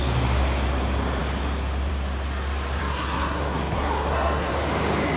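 Road traffic passing close: a heavy flatbed truck's diesel engine and tyres going by along with motorcycles, over a steady low engine drone. The sound swells slightly about half a second in and again around four and a half seconds in.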